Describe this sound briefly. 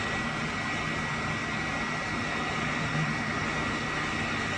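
Handheld hair dryer running steadily: an even rush of air with a low hum and a thin whine.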